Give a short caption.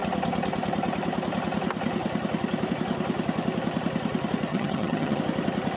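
Engine-driven bandsaw sawmill running steadily.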